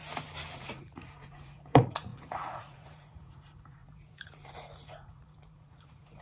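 A child biting and chewing a pepperoni puff roll close to the microphone, with small crunchy clicks. A single sharp knock about one and a half seconds in is the loudest sound.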